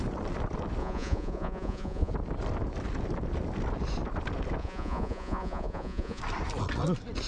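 Wind buffeting the camera microphone as a mountain bike rolls fast down a dirt trail, with steady tyre and chassis rattle over the rough ground. A short voice sound comes near the end as the bike slows.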